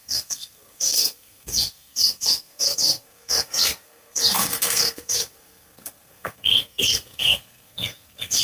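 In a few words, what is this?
cloth rubbing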